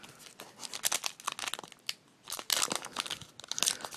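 A foil trading-card pack wrapper crinkling in irregular crackly bursts as it is handled and torn open, loudest about a second in and again near three seconds.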